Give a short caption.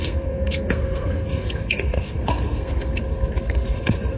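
Pickleball rally: sharp pops of paddles hitting the hard plastic ball, about a dozen irregularly spaced hits.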